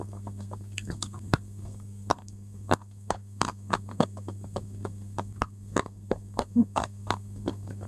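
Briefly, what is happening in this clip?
Close-miked crunching and chewing of a white chalky block.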